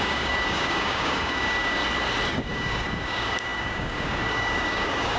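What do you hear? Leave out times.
Southern Class 377 Electrostar electric multiple unit pulling away from the platform: a steady high electric whine over running rumble.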